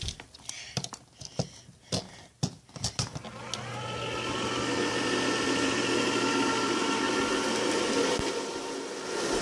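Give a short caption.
A few handling knocks and clicks.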